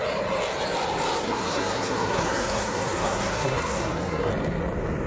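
Fighter jet flying a display pass overhead: loud, steady jet engine noise.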